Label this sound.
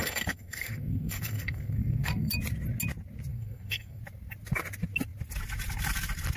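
matcha whisk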